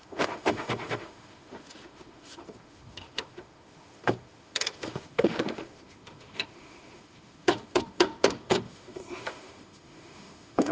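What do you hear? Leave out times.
Metal hand tool clinking, tapping and scraping against a rear disc brake caliper assembly. It comes as irregular short metallic clicks and knocks, some in quick clusters of several taps.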